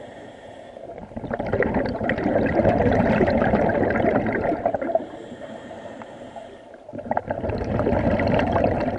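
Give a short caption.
Scuba diver breathing through a regulator underwater.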